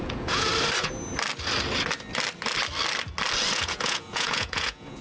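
Lug bolts being run in on a car's wheel with a hand-held tool: a series of short bursts of rattling mechanical clicks with brief pauses between them.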